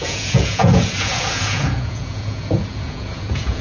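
Washed rice sizzling softly in the pot for about two seconds, with a knock about a second in and a lighter one near three seconds, as of a spoon or bowl against the steel pot.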